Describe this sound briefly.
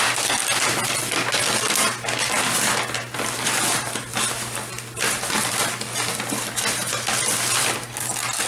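Someone rummaging through fly-tying materials to find a pack of legs.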